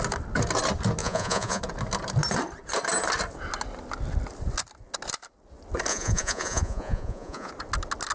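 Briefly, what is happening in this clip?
Bolt-action rifle being handled and loaded by hand: irregular metallic clicks and rattles of the action.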